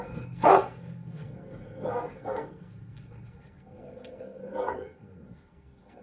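A recorded guard dog barking and growling through a TV's speakers: about five separate barks, the loudest and sharpest about half a second in, the rest spread over the following seconds.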